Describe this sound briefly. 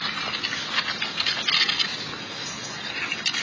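Raccoons eating dry food from a metal tray.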